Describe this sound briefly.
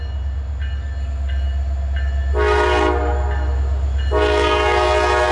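Air horn of an approaching CSX SD40-3 diesel locomotive sounding the grade-crossing signal: long, long, short, long. Under it the locomotives' low diesel rumble grows louder as the train draws near.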